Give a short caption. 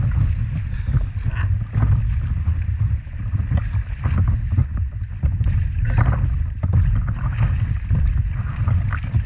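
River water rushing and splashing against the nose of a paddleboard running through rapids, over a steady low rumble of wind on the microphone.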